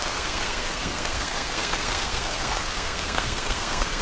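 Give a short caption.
Steady rain falling on leaves: an even, continuous patter with no let-up, individual drops ticking out now and then.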